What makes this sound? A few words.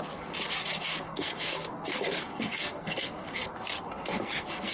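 brush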